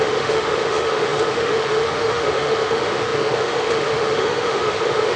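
Steady background hum and hiss of room noise, unchanging throughout, with one faint click about three and a half seconds in.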